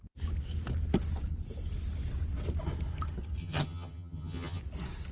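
Wind rumbling on the microphone at sea, with a few sharp knocks and handling clicks from the kayak.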